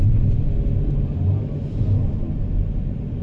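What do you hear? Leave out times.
Hydraulic excavator's diesel engine running steadily with a low rumble, heard from inside the cab while the bucket digs sand.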